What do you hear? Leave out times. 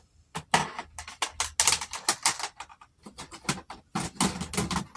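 Makeup palettes being handled and sorted out of a vanity drawer.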